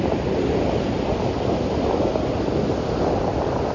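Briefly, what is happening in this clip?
Steady rushing noise of surf and wind, with wind buffeting the microphone.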